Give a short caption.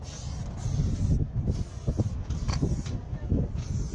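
Aerosol spray-paint can hissing in several short bursts, starting and stopping as paint is sprayed onto a wall, over a steady low rumble.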